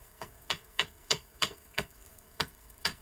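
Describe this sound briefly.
Gränsfors Bruk Large Swedish Carver axe hewing a split cherry spoon blank held on a chopping stump.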